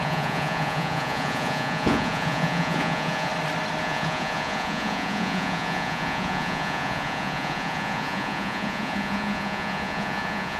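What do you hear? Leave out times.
Model freight train running on a layout.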